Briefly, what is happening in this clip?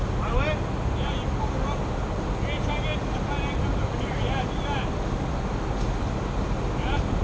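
A steady low engine hum with wind on the microphone, and faint distant voices calling out a few times.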